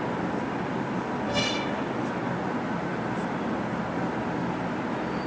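Marker pen writing on a whiteboard: a short, high squeak about one and a half seconds in and a few faint strokes, over a steady background hiss.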